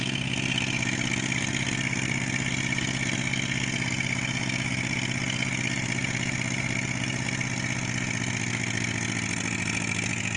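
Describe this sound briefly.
Engine of a farm transport vehicle running steadily.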